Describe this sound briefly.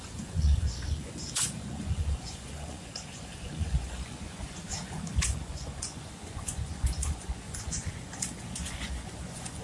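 Uneven low rumbling on the microphone of a handheld camera being carried along a sidewalk, with a few sharp clicks spread through.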